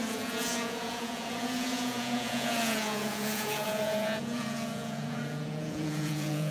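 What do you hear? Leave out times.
A pack of short-track race cars running laps at speed, several engines together, their pitch rising and falling in waves as the cars come past again and again.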